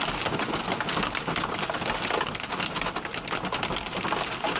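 Hail and heavy rain pelting a truck's windshield and hood while driving: a dense, loud, irregular clatter of hits over a steady wash of rain and road noise.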